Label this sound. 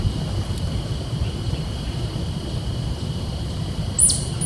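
bird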